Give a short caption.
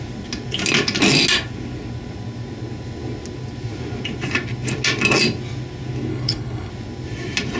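Steel pump-to-case bolts being lifted out of a transmission pump one at a time and dropped into a palm, clinking against the other bolts.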